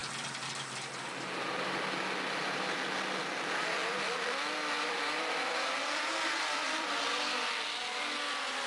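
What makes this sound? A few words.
race car engine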